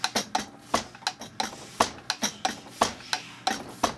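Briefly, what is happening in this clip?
Hand-lever diesel injector pop tester being pumped quickly with its gauge valve closed, firing a Zexel (Bosch) mechanical injector in a spray-pattern test.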